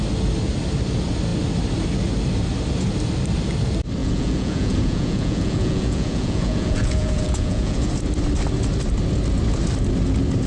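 Jet airliner cabin noise: a steady rumble of engines and airflow on final approach, cut off abruptly about three and a half seconds in. It is followed by a somewhat louder rumble with scattered rattling clicks as the plane rolls out on the runway just after landing, spoilers raised.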